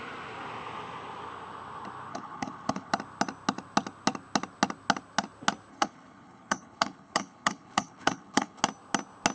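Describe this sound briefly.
Claw hammer tapping metal on a lawn tractor's electric starter motor as it is knocked apart: a few light taps, a short pause.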